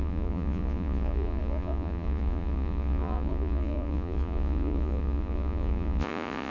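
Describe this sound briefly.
Bus engine idling, a steady low drone with a fine regular pulse heard inside the passenger cabin, under passengers' voices.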